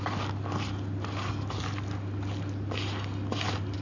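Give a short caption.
A hand mixing flour into soft, sticky yeast dough in a bowl: soft squishing and rubbing with scattered knocks and clinks against the bowl.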